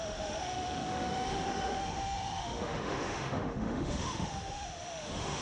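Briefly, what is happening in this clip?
Racing quadcopter's four DYS 2205 2300 KV brushless motors with DAL props whining over a rush of air, the pitch rising and falling continually with the throttle.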